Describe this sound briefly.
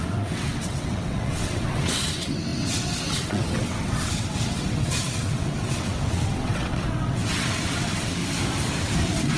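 Pneumatic resistance welding machine at work: a steady machine hum under several short air hisses and clicks as its air cylinders actuate.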